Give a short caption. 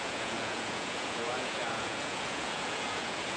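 Heavy rain falling hard: a steady, even hiss of downpour.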